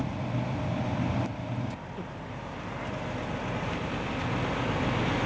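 Large vehicle engine running, likely a bus: a steady low hum under loud, even noise. The noise dips about one and a half seconds in and then slowly grows louder.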